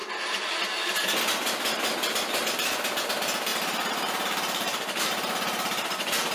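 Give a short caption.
Briggs & Stratton Intek 20-horsepower engine on an MTD riding mower, started cold after sitting, running loudly and kept going with starting fluid sprayed into the intake.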